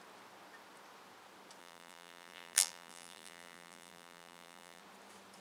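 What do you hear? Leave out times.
Scattered sharp metal clicks and taps of hand tools prying at a stuck ABS wheel speed sensor in a Toyota Tacoma's front steering knuckle.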